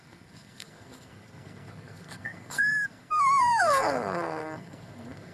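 A young puppy whimpering. It gives a short high whine, then a longer cry that wavers and then falls steeply in pitch.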